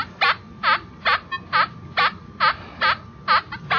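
Nokta Triple Score metal detector in Relic mode with iron reject at five, giving short warbling tones that dip and rise in pitch, a little over twice a second, as the coil sweeps over a large buried piece of iron. This is the detector's iron response, signalling big iron rather than a good target.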